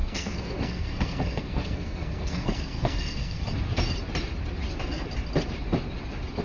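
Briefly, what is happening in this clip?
Passenger train running at speed, heard from beside an open coach window: a steady rumble of the wheels on the rails with irregular clicks and knocks from the wheels and running gear.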